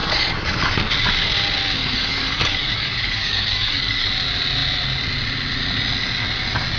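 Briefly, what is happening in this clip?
Tomy battery-powered toy train locomotive running along plastic track: a steady high whine from its small electric motor and gears, with a few brief clicks.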